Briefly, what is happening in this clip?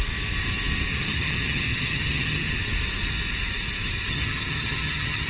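Wind rushing hard over a GoPro's microphone during a zip-line ride at very high speed, a steady low rumble. Over it runs the constant high whir of the trolley's pulleys rolling along the steel cable.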